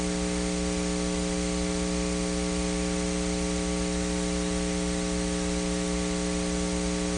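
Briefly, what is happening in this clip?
Steady electrical mains hum with a buzzy stack of higher overtones over a faint hiss, unchanging throughout.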